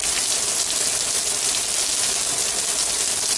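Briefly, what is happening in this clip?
Steady rain falling: a continuous even hiss with many small ticks of single drops scattered through it.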